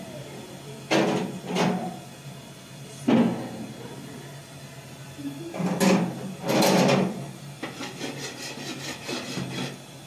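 Several knocks and scrapes of objects being handled, then a run of quick, even rubbing strokes, about five a second.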